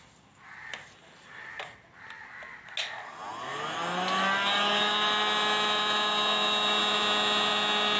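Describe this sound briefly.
A few light knocks of a spoon on the tawa.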